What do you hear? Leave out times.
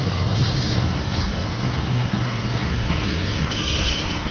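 A songbird calling.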